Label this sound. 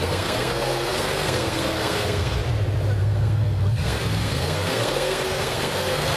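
buggy engine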